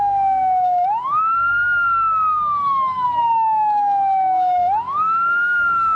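Fire engine sirens. One siren wails, rising quickly and then falling slowly in a cycle of about four seconds, while a second siren warbles rapidly up and down underneath it.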